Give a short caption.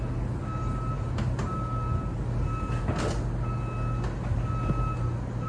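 Evenly spaced single-tone warning beeps repeat steadily as a cable car cabin moves into its docking station, over the steady low hum and rumble of the moving cabin. A few sharp clicks and knocks come through now and then.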